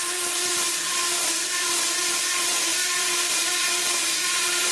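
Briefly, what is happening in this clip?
Industrial horizontal band saw cutting steadily down through a large round workpiece: a continuous whine of the running blade and drive with the hiss of the teeth in the cut.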